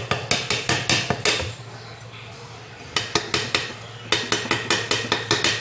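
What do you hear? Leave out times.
Small metal mesh sieve tapped rapidly against a stainless-steel mixing bowl to sift wheat flour.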